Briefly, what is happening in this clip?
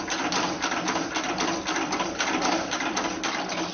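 Automatic packing-clip making machine running.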